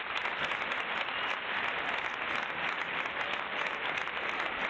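Large crowd applauding: dense, steady clapping throughout.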